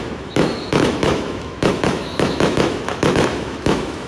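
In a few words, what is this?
fireworks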